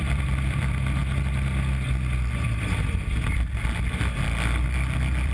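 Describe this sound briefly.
The small engine of a mini Corvette race car running steadily at speed, heard from its hood.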